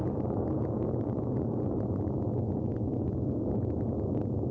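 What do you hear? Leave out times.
Pukguksong-2 solid-fuel ballistic missile launching: the rocket motor's roar starts abruptly and runs loud and full.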